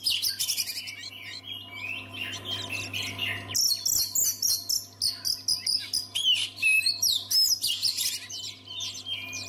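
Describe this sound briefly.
Oriental magpie-robin (kacer) singing.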